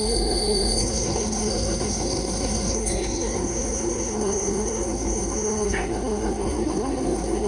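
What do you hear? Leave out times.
Nebulizer compressor running with a steady hum.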